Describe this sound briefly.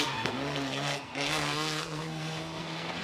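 Mitsubishi Lancer Evolution rally car's turbocharged four-cylinder engine revving hard, its pitch climbing and dropping again and again through the gear changes, with sharp cracks along the way.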